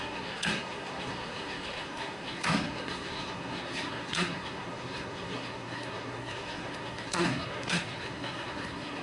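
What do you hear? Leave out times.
Contactors in a 1980 Comuta-Car electric car's controller clacking as the accelerator pedal is worked: about nine sharp clacks at uneven intervals.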